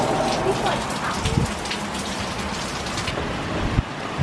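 Hurricane rain and gusting wind: a steady dense rain hiss with streaks of gusts. The hiss thins about three seconds in, and a few low thumps of wind buffeting follow near the end.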